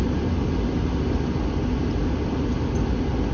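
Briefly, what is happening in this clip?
Steady low rumble of cabin noise inside an Airbus A321 airliner: engine and airflow noise heard from a window seat, unchanging throughout.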